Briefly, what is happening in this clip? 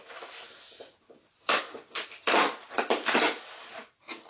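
Cardboard book mailer being handled and pried open by hand: scattered scrapes and crinkles.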